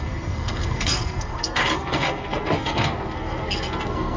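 Clanks, knocks and rattles of tow gear being handled, a quick run of them through the middle of the stretch, over the steady low hum of a running truck engine.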